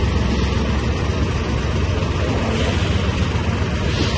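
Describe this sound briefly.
Heavy cargo truck engine idling, a steady low rumble.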